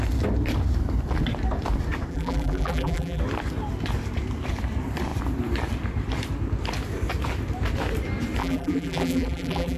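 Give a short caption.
Outdoor street ambience while walking: footsteps on pavement, a steady low rumble and faint voices of people nearby.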